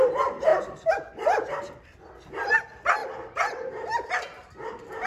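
German Shepherd dogs barking over and over, several barks overlapping, a few a second.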